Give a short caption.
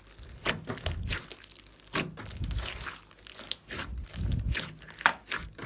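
Hands kneading and stretching a large lump of glossy slime mixed with floam beads: rapid, irregular sticky clicks and crackling pops.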